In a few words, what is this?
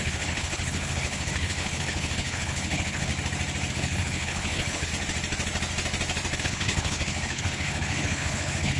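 sawmill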